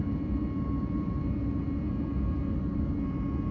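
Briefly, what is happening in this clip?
Jet airliner cabin noise.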